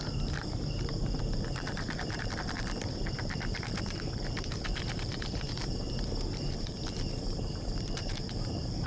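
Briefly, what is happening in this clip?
Insects chirping in a steady high drone.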